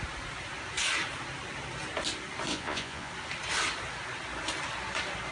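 A cat pawing and digging in cat litter in a plastic litter box: short, irregular scratchy rasps of litter being raked, roughly one a second. There is a low thump just after the start.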